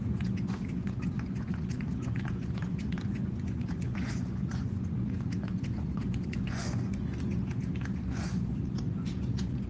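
Shih Tzu eating leftover sardines and rice off a plate: a quick, uneven run of small wet chewing and licking clicks, with a few louder, longer ones.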